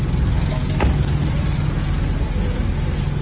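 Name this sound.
car engine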